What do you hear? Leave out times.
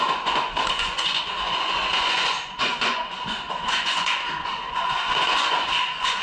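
Irregular sharp clicks and taps of an indoor airsoft game, such as shots and BBs striking the walls, over a steady high hum.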